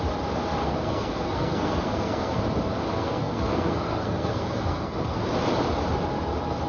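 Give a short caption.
Heavy rain on the roof and windshield of a moving vehicle, with tyre noise on the flooded road, heard from inside the cabin as a steady loud rush.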